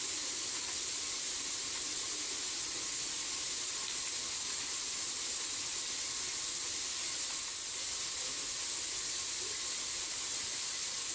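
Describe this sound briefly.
Steady, high-pitched hiss of night-time bush ambience.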